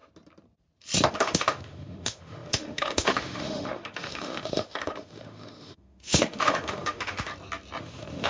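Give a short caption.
Beyblade Burst spinning tops grinding and clacking against each other and the plastic stadium floor and walls, with many sharp collision clicks over a scraping whirr. The clatter stops for brief pauses a few times and starts up again with each new round.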